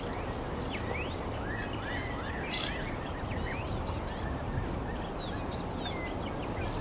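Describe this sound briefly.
Forest nature ambience: birds chirping in short repeated calls over a steady rushing noise, with a steady high-pitched drone.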